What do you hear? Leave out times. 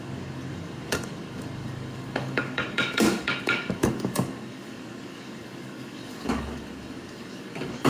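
A utensil clinking and tapping against a ceramic plate in a quick run of sharp clicks, as ssamjang paste is scraped off onto it; a couple of duller knocks follow later.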